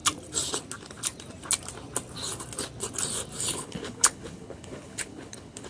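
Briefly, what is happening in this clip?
A person chewing a mouthful of boiled pork fat and rice, eaten by hand: a steady run of short, sharp, wet mouth clicks.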